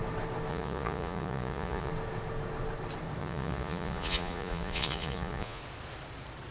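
Sportfishing boat's engine running with a steady low drone, with a few sharp clatters at the cooler about three to five seconds in. The drone cuts off suddenly near the end, leaving quieter wind and water noise.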